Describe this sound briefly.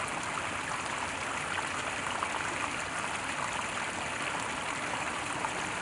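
Small stream running steadily, water spilling over a low rock-and-log cascade into a pool.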